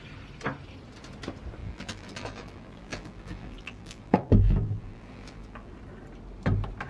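A string of light knocks and clicks from handling things around the bucket, with two heavier, deeper thumps about halfway through and again near the end.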